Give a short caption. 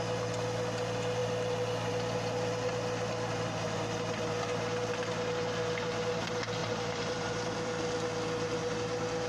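Compact tractor engine running steadily under load, driving a 4.5 ft mini multi-speed rotavator with 24 blades that churns through the soil. It is one constant drone with a steady whine in it, with no change in speed.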